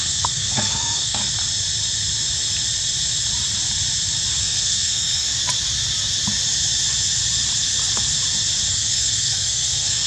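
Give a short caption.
A steady chorus of insects trilling at a high pitch, several kinds layered together, with a few scattered faint clicks and ticks.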